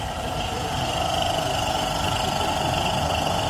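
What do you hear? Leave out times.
Steady machine hum from a running engine or motor.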